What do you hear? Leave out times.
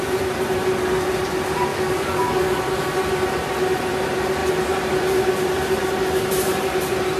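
Supermarket ambience.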